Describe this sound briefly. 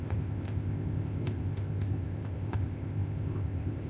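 A steady low mechanical hum.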